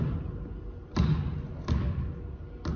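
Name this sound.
basketball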